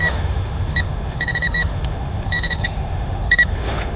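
GP Pointer metal-detecting pinpointer beeping in short bursts of quick, same-pitch beeps as it is swept over a metal target in the soil, homing in on the find.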